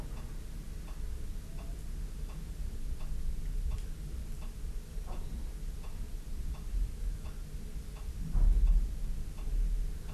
Soundscapes > Indoors
Indoor mic comparison : Rycote OM-08 vs Clippy EM272 – OM-08 version. For my friend Nico and all of you who might be interested, here is a microphone comparison between Rycote OM-08 and Micbooster Clippy EM272. This is the OM-08 version, recorded in a quiet bedroom of a modern flat, with double glazing windows, while kids were running upstairs,. The pulse noise is a Maneki Neko (Japanese cat doll moving its arms, symbolizing good fortune in several Asian cultures). Mics were placed about 36cm apart. Recorded with zoom H5Studio at its full gain.